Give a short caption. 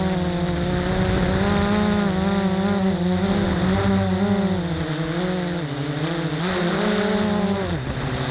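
Blade 350 QX quadcopter's four brushless motors and propellers buzzing, heard close up from the camera on board, their pitch rising and falling constantly with the throttle.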